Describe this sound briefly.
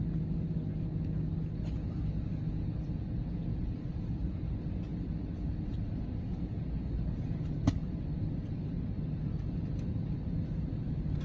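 Steady low rumble inside an Airbus A320 cabin, the hum of the airliner's ventilation and systems before takeoff.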